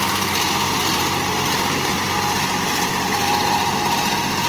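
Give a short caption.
Sonalika tractor's diesel engine running steadily under load as it drags an implement through a flooded paddy field. The engine grows slowly louder.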